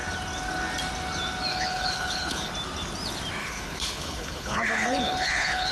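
Outdoor background noise with faint small chirps and a steady faint tone, then two loud harsh bird calls close together about four and a half seconds in.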